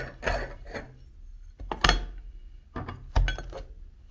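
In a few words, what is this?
meat grinder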